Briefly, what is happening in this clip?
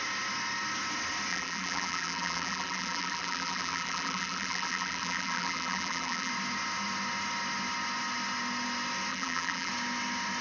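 An 18.5 kW disc (Tesla-type) sand pump running steadily under load with a whine of several fixed tones as it pumps sand-and-water slurry.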